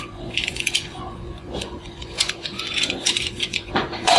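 Blue plastic toy handcuffs clicking and rattling as they are handled, with a louder clatter near the end.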